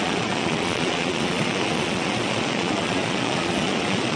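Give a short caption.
Large waterfall: the steady, even rush of falling water.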